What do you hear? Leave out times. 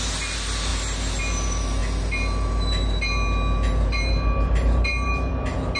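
Shoreline East commuter train, hauled by a GP40-3H diesel, arriving and braking at the station.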